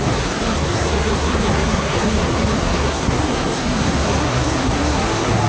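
Heavy rain falling, a steady hiss, with a low rumble underneath.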